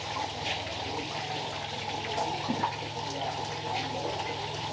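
Steady kitchen hiss with scattered crackles over a low steady hum, the sound of food frying in a pan or of running water.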